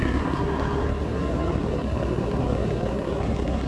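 ATV engine running steadily as the quad rides along a dirt trail, heard close up from a camera mounted on the machine. A brief high, slightly falling tone sounds in the first second.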